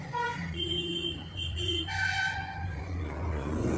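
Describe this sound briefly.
Road traffic.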